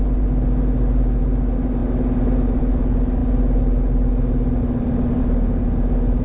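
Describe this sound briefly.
Peterbilt 389 semi truck's diesel engine running steadily under way, a constant low hum heard from inside the cab.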